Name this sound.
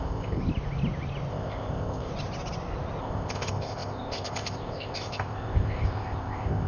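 bird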